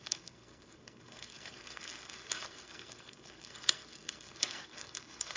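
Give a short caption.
Plastic oven roasting bag crinkling as it is gathered and tied shut.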